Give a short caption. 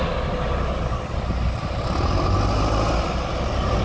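JCB 3DX backhoe loader's diesel engine working under load as the front bucket pushes soil. The engine revs up and drops back several times.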